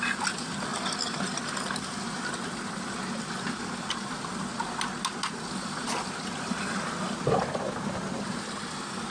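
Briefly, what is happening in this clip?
Water churning in a whirlpool vortex over a steady mechanical hum.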